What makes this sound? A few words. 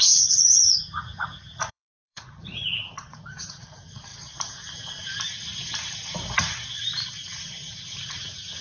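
insects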